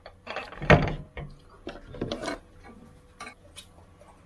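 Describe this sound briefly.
Ceramic rice bowl and metal spoon clinking and knocking against a china plate as fried rice is packed into the bowl and turned out onto the plate. Scattered clinks throughout.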